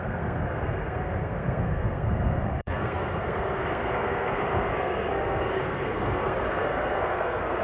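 Airbus A330-300 freighter's twin jet engines running as it taxis: a steady rumble with a faint whine. The sound cuts out for an instant about two and a half seconds in.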